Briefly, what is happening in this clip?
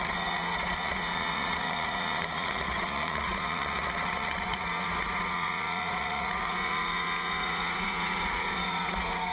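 Kawasaki Ninja 250 race bike's parallel-twin engine running at high revs, heard onboard over steady wind rush on the microphone.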